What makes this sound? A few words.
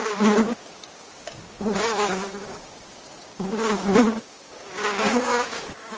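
flying insect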